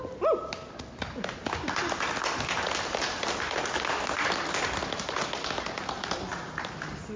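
Footsteps of several people walking on wooden floorboards, a dense irregular patter of knocks that builds and then thins out. A short voice sound comes just at the start.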